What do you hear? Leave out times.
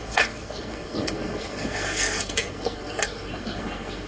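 Metal fork clinking and scraping against an enamel plate while pulling apart boiled chicken: a series of short sharp clicks.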